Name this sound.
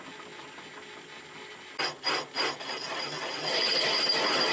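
milling machine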